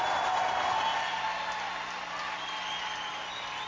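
Concert audience applauding and cheering, with a few high whistles, fading steadily away.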